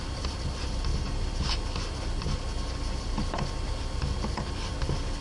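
Steady low hum and hiss of a quiet small room, with scattered faint clicks and taps, the clearest a little past the middle.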